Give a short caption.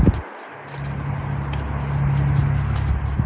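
Hoofbeats of a horse moving around a dirt riding arena, faint under a steady low hum.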